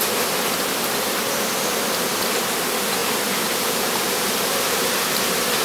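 Steady insect buzzing over an even hiss, with a few faint clicks near the end.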